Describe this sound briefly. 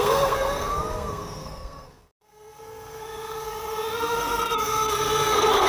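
Small quadcopter's 2400kv brushless motors and propellers whining in flight, the pitch rising and falling with throttle.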